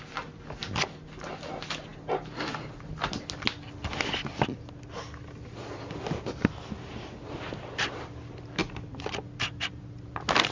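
A plastic beef jerky bag crinkling in irregular crackles as a small Yorkshire terrier moves about with its head stuck inside it. The loudest crinkle comes near the end.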